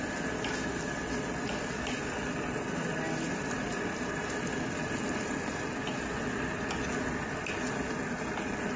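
Chicken, potatoes and carrots in tomato sauce simmering and sizzling in a nonstick wok while a wooden spatula stirs them, with a few light clicks of the spatula against the pan, the sharpest about seven seconds in.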